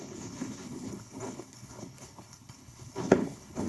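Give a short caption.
Soft rubber ball squashed under a bare foot on a wooden floor: irregular rubbery creaking and squelching as it is pressed flat and slowly deflated.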